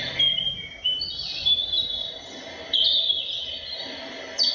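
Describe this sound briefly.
Many birds chirping and singing in short, quick whistled phrases, over a low steady background hum, heard through a television's speaker.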